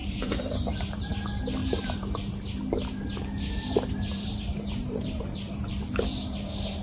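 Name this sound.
birds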